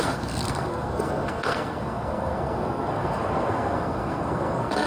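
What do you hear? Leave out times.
Skateboard wheels rolling on rough asphalt, with sharp clacks of the board's tail, nose and wheels hitting the ground in three bunches of trick attempts.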